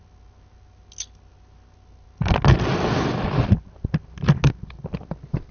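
Handling noise from a webcam being grabbed and repositioned close to its microphone: a loud rustle and scrape lasting about a second, then a quick run of sharp clicks and knocks. A single small click comes before it, about a second in.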